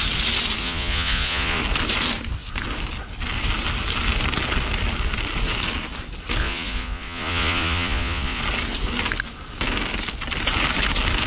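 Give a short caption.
Mountain bike riding down a wet trail.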